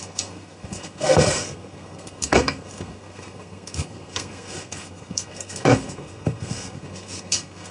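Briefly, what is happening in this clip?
A metal scraper blade working sticky oil out of a glass baking dish.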